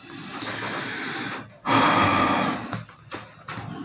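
A man breathing audibly: a long, soft breath, then a louder breath about two seconds in that lasts about a second.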